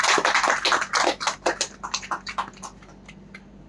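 Small audience applauding, the clapping thinning to a few scattered claps and dying out about three seconds in.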